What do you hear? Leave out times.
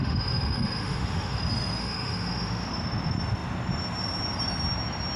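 Commuter train rolling away along the track with a steady rumble, and a thin high squeal from the wheels on the rails that wavers a little in pitch through most of the sound.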